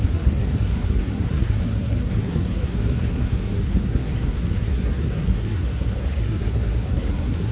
Hyundai Kona electric car - interior - car turning off - silence
vehicle, hyundai, electric, car, automobile, motor, transport, auto, ev, kona, transportation, engine